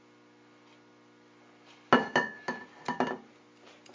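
A metal tablespoon clinking and scraping against a stainless steel mixing bowl while cheesecake batter is scooped out. After about two seconds of faint room hum come about five sharp, ringing clinks in quick succession.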